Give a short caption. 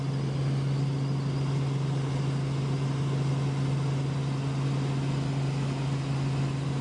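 Light helicopter's engine and rotors running steadily in flight, heard from inside the cabin as a loud, even drone with a strong low hum.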